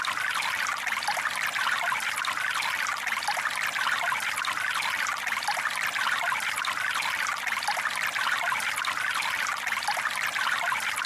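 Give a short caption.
Gently flowing, trickling water, steady and unbroken, with many small bubbling splashes.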